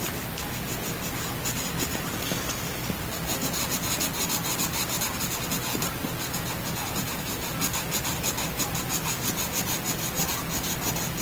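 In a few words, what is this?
writing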